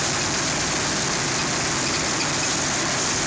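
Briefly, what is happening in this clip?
Claas Dominator 98 VX combine harvester threshing rapeseed, its engine and threshing works running loud and steady under load, with the C450 rapeseed header cutting the crop close by.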